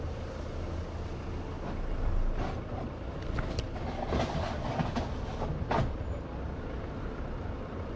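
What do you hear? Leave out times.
Jeep SUV crawling down a rutted dirt trail: a steady low engine-and-tyre rumble with occasional knocks from the rough ground.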